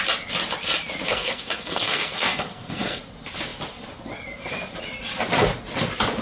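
Paper rustling and crackling in irregular bursts as a greeting card is handled and opened, loudest about two seconds in.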